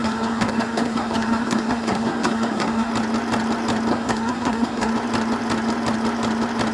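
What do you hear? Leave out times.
Janome Sew Mini sewing machine running continuously, zigzag-stitching through cardstock: a steady motor hum with a fast, even clicking of the needle mechanism.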